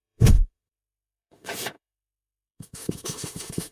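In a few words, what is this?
marker writing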